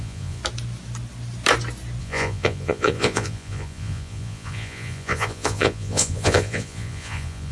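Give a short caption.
A power cord being handled and plugged in: scattered clicks and knocks as the plug goes into the back of the network switch and the cord is plugged into a plug-in watt meter.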